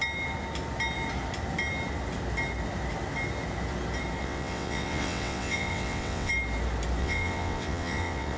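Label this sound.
diesel locomotive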